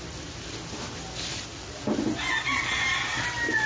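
A rooster crows once in the background, starting about two seconds in, with a long held call that drops in pitch at the end.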